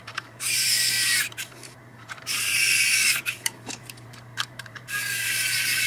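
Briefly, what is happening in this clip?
Pen-style electric precision screwdriver driving small screws into a drone's plastic canopy.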